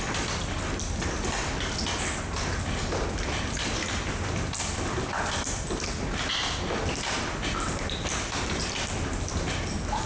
Utena, Lithuania, in the abandoned cinema
abandoned building of cinema in the centre of Utena. raining. thunderstorm. a leaking ceiling.
5 July 2012, 11:40